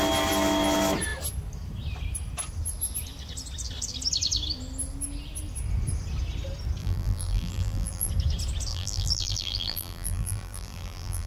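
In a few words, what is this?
pressure washer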